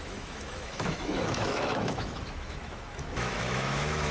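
A vehicle door shuts about a second in with a rush of noise, then a vehicle engine runs with a steady low hum from a little past three seconds.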